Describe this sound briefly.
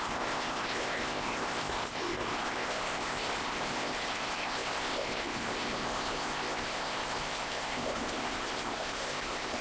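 Mountain creek rushing steadily over rocks, a constant even wash of water.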